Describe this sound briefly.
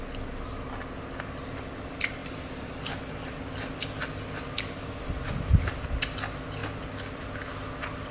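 Close-up chewing and biting of a mouthful of Thai cucumber salad with rice noodles.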